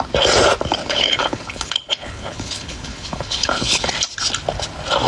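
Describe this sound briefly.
Close-up slurping and sucking of braised beef bone marrow straight from the cut bone, with wet chewing and lip-smacking in an irregular run of short noises.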